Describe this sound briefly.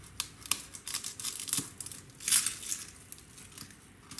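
Small paring knife peeling and trimming a shallot.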